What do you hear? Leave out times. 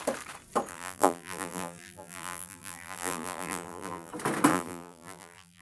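Wooden planks knocking and clattering at irregular moments as they are lifted and stacked.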